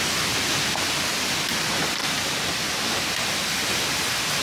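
Awning bag being pushed into a caravan's side storage hatch: a few light clicks and knocks over a steady background hiss.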